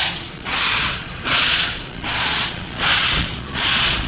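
Narrow-gauge steam locomotive chuffing: a loud, regular hissing beat about twice a second, heard through an open carriage window.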